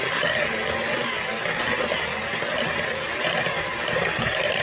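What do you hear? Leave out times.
Cordless battery-powered electric hand mixer running with a whisk attachment, beating eggs and cream cheese in a bowl. Its steady whirring wavers in pitch.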